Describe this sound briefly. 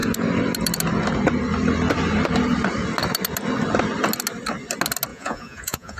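Ratchet wrench clicking in short runs as it turns the handbrake cable adjusting nut, taking up the cable's tension.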